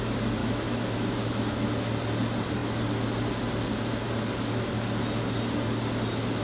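Steady hum and hiss of room ventilation running, an even noise with a constant low hum underneath.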